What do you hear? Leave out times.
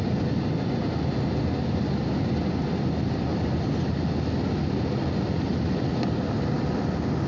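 Jet airliner cabin noise heard from a window seat in flight shortly after takeoff: the steady noise of the engines and the air rushing past, with a faint steady hum in it.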